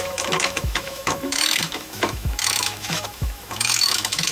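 Socket ratchet with a 10 mm socket clicking in about four short runs as it is swung back and forth, tightening the nut on a solar panel mounting-bracket bolt, with a few soft low knocks between the runs.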